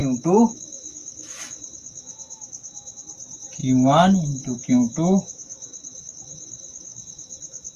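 A cricket trilling steadily in the background, a high, rapidly pulsing chirr. A few short spoken syllables cut in at the start and again around three and a half to four and a half seconds in.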